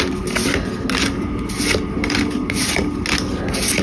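Pokémon trading cards being flipped through by hand: faint, irregular snaps and slides of card stock as each card is pulled off the stack.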